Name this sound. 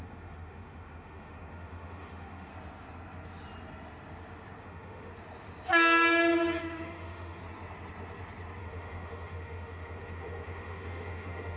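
train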